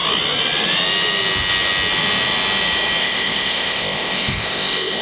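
A small motor's high whine starts suddenly, rises a little in pitch over the first second, then holds steady, with a hiss above it.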